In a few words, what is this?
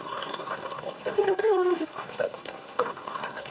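pouring water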